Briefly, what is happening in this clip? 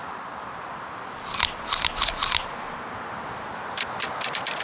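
Typewriter keys striking in quick, irregular runs of sharp clicks over a steady hiss.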